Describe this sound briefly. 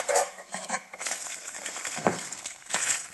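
Plastic packaging crinkling and rustling as an XLR cable is unwrapped and handled, with many small crackles and clicks.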